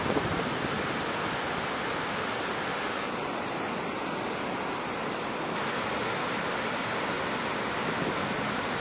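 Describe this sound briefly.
Steady rush of fast-flowing floodwater: a swollen river carrying water released from a dam's raised spillway shutters.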